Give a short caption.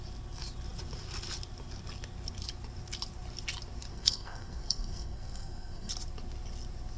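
A person biting and chewing crunchy fried chicken from a Popeyes spicy chicken dinner close to the microphone: irregular crisp crunches and clicks, a few of them sharper, over a steady low hum.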